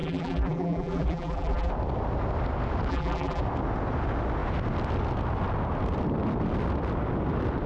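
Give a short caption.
Freefall wind rushing over a skydiver's helmet camera microphone.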